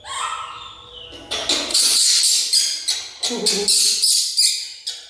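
Baby macaque screaming: a short cry near the start, then a rapid string of shrill shrieks, about four a second, from about a second in, fading near the end.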